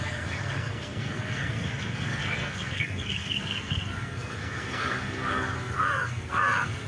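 Crows cawing, about four harsh calls in the second half, the last the loudest. A smaller bird chirps in a quick run of high notes a few seconds earlier, over a steady low rumble.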